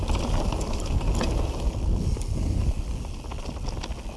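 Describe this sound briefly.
Mountain bike riding down a leaf-covered dirt trail: tyres rolling over dry leaves, roots and stones, the bike rattling and clicking over the bumps, louder in surges. A thin high whine comes and goes.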